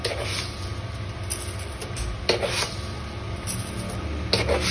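A steel spoon clinking and scraping against a steel kadhai as sugar is spooned into simmering carrot halwa: three short sounds, just after the start, about halfway and near the end, over a low steady hum.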